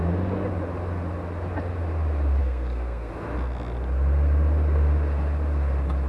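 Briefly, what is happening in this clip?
Off-road 4x4's engine pulling hard as it drives through a muddy water crossing.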